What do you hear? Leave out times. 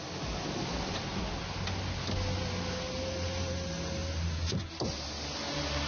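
Car's electric power window motor running as the door glass slides in its channel.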